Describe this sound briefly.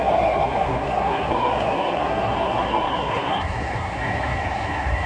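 OO gauge model trains running on the track.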